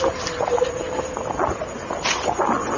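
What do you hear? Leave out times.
A Onewheel electric board riding over a dirt trail: the hub motor's whine shifts up and down with speed, with scattered knocks from the tyre over bumps. A steady high-pitched insect buzz runs underneath.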